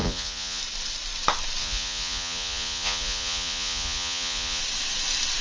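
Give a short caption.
Two chicken breasts sizzling in a frying pan on a stovetop burner at medium heat: a steady hiss with scattered small clicks and pops.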